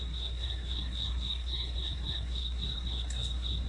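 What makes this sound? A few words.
chirping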